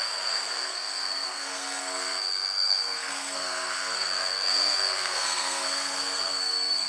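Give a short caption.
Electric motor and propeller of an indoor foam 3D RC plane, running with a steady high whine.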